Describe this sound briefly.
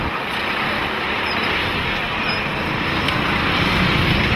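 Steady road traffic noise.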